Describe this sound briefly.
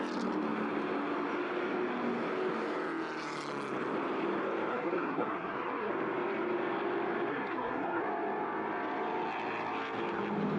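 Several race truck engines running hard around a paved oval, overlapping, their pitch rising and falling as the trucks accelerate and slow through the turns and pass by.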